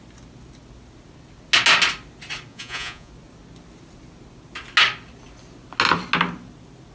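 Clicks and knocks of a small-engine carburetor and a hand tool being handled during disassembly over a metal tray. There are three short groups of sharp clicks, the loudest about one and a half seconds in and the others near the end.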